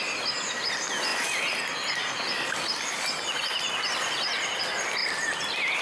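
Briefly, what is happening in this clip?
Dawn chorus of several songbirds.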